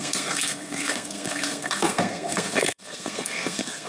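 A hand kneading soft, sticky maida dough made with curd in a stainless steel bowl: quiet, irregular slaps and small clicks as the dough is pressed and worked against the bowl.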